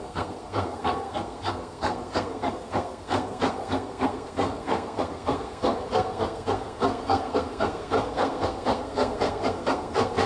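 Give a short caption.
Steam locomotive approaching under power, its exhaust beating in an even rhythm that grows a little louder.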